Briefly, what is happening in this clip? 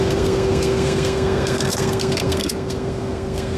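Garden-hose pressure spray gun flushing a Honda VF1000's cooling system through the thermostat-housing hose: a few short squirts.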